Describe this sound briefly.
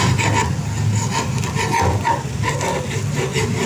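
Besan-batter-coated vegetable tikkis shallow-frying in oil on a tawa, with a faint sizzle. A spatula scrapes and taps against the pan as the tikkis are turned over.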